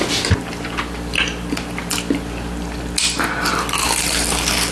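Close-up mouth sounds of a person biting into a fried samosa: a few short clicks, then a longer crackling crunch of the pastry about three seconds in, followed by chewing.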